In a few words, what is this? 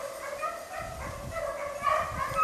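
beagle pack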